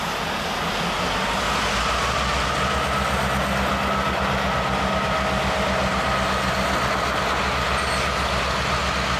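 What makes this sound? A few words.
diesel locomotive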